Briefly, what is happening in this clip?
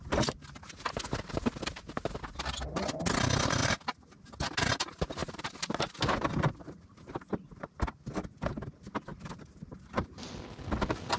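Bodywork in a workshop: scattered clicks and knocks of hand tools on sheet metal.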